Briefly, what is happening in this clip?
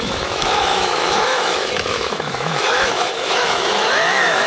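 Electric dirt bike riding a trail: a few sharp clicks and knocks.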